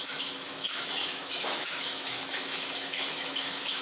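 Water running from a kitchen tap into a metal sink, with a few sharp clinks of kitchenware.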